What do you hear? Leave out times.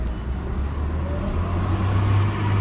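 Street traffic rumbling, swelling as a heavy vehicle passes.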